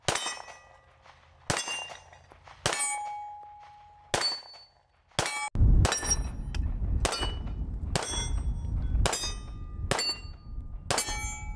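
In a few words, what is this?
pistol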